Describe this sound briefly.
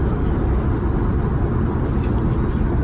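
Steady low rumble of an Airbus A380's cabin noise, engines and air flow, holding an even level throughout, with a few faint rustles of menu pages now and then.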